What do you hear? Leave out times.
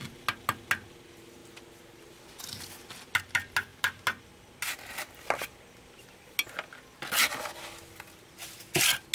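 Irregular knocks, clinks and scrapes of hard objects being handled, in bursts separated by short pauses.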